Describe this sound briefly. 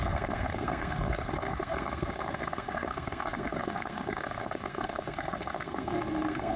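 Cricket spectators clapping.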